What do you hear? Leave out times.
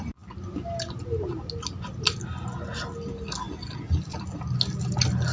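Wet, sticky eating sounds: fingers squish and mix rice with runny dal on a steel plate, with scattered wet clicks from lip smacks and chewing as handfuls are eaten.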